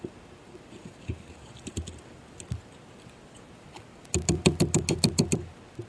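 A hammer nailing a 2x4 against a wooden fence post: a few faint knocks, then a quick run of about a dozen sharp strikes a little over four seconds in.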